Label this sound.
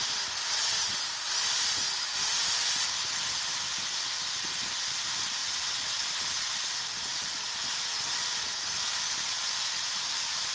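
power drill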